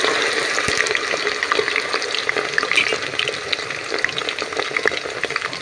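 Hot oil sizzling and crackling in a steel pan as a tadka of cumin, fenugreek seeds, onion and potato fries, gradually getting quieter. One sharp click about half a second in.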